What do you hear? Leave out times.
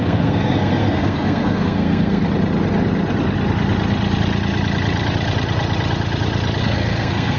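Daihatsu water-cooled diesel engine of a GreenMech wood chipper running steadily.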